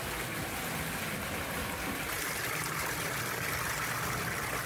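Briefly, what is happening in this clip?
Homemade centrifugal pump driven by a 400 W washing machine motor, running steadily with a low hum while water gushes from its outlet pipe and splashes into a bucket.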